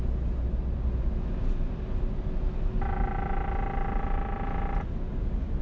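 Scania S500 truck cab noise while driving: a steady low drone of engine and road. About halfway through, a steady pitched tone sounds for about two seconds and then stops.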